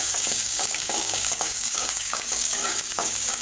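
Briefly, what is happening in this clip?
Green chillies, curry leaves and dals sizzling in hot oil in a kadai while a metal spatula stirs them, with frequent short scrapes and taps of the spatula against the pan.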